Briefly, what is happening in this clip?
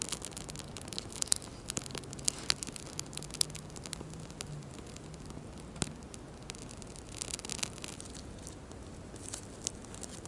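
Small kindling fire of twigs and pine needles crackling, with sharp irregular pops and snaps coming in clusters.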